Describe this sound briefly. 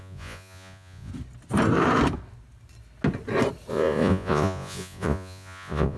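A car's jack handle and tools being set back into their hard plastic storage tray in the trunk: clusters of clunks, clicks and scrapes, metal knocking on plastic, with pauses between.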